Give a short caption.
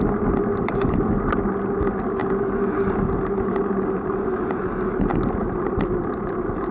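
A bicycle rolling along an asphalt cycle path: a steady low hum of tyre and riding noise.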